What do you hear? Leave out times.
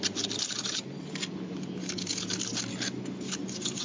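Light clicking and scraping from small objects being handled, repeated irregularly, over a steady low hum.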